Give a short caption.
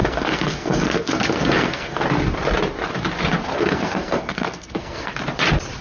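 Goats feeding on Christmas tree branches: a dense, irregular run of crackling, crunching and rustling as they bite, tug and chew.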